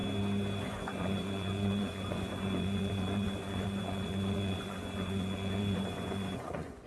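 Samsung front-loading washing machine's drum motor running with a steady hum and a high whine as the drum tumbles a load during the wash, then stopping near the end, followed by faint clicks.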